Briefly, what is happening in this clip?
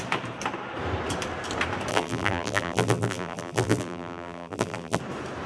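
Foosball table in play: the ball knocked about by the hard plastic player figures and rebounding off the table walls, with the steel rods clacking as they are shot and spun.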